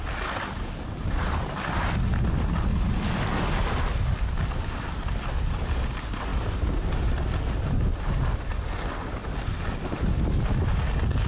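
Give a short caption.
Wind buffeting the microphone of a camera moving downhill on a ski run, with the hiss and scrape of edges sliding over packed, groomed snow swelling and fading with each turn.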